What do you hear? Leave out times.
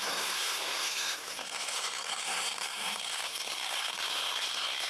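Spool-gun MIG welding on aluminum tubing.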